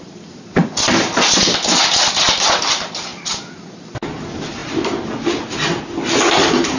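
Pets' claws clicking and scrabbling on a slick hard floor in a quick flurry about half a second in. After a cut, lower room noise with scattered light taps.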